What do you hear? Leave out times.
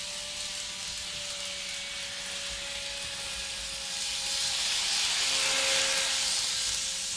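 N-scale model electric train running on its track: a steady hiss with faint whining tones that slowly fall in pitch.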